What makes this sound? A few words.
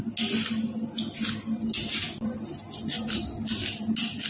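vegetable peeler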